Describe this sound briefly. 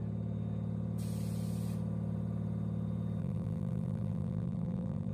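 A log truck's diesel engine running steadily and loud while it powers the truck's hydraulic knuckle-boom log loader.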